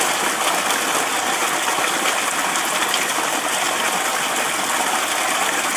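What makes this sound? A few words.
running water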